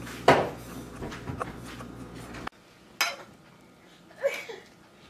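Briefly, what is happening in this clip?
Plates and a fork clinking.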